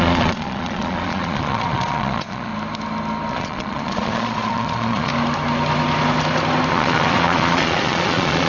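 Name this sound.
fire engine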